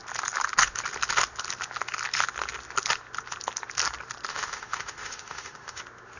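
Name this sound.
card pack wrapper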